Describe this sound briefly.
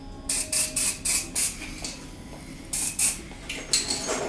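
Aerosol spray-paint can hissing in short bursts, several in quick succession, with pauses between the groups.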